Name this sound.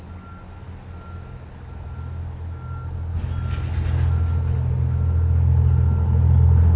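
truck engine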